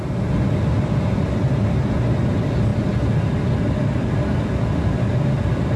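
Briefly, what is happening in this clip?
Cabin noise of an Embraer 175 airliner in flight: a steady low roar from its two turbofan engines and the airflow, heard from a window seat.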